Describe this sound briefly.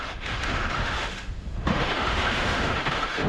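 Skis scraping and chattering over hard, chopped-up snow at speed, mixed with heavy wind buffeting on the action camera's microphone.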